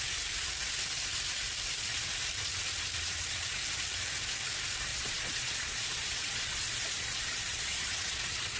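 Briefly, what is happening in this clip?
Bone-in beef steak searing in hot olive oil in a nonstick frying pan: a steady sizzle.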